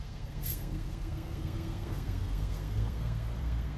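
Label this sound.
vehicle engine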